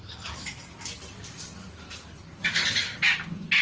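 Domestic animals calling: several short, harsh calls in the second half, over a low steady background hum.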